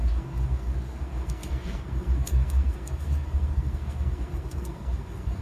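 Metal double-pointed knitting needles clicking faintly and irregularly against each other as stitches are knit in the round, with low handling rumble underneath.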